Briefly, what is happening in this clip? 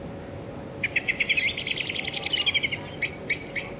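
A small songbird singing.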